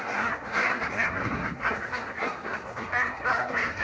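A large flock of domestic ducks quacking together, many calls overlapping without a pause.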